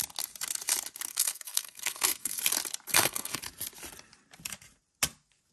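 Foil trading-card pack wrapper being torn open and crinkled by hand: dense crackling and tearing for about four and a half seconds, then quieter, with one sharp tick about four and a half seconds in.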